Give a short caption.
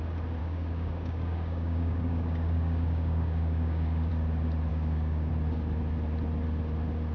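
Mazda Roadster engine and road noise heard from inside the car while driving along a country road.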